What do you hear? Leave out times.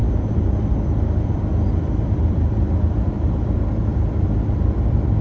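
Steady low hum and rumble of running air-conditioning outdoor machinery, unchanging throughout.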